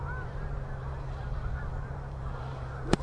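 A golf club splashing through the sand of a bunker to play the ball out: one sharp, short strike about two and a half seconds in. Faint calls sound in the background.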